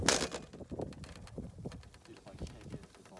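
Ice glaze on a metal parking sign cracking: one sharp crack about half a second in, then a run of small crackles and ticks as the ice breaks up.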